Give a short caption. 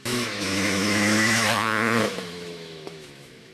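Honda CR480 air-cooled single-cylinder two-stroke dirt bike, bored to 491 cc, ridden hard: the engine revs up and down again and again as it accelerates, shifts and backs off.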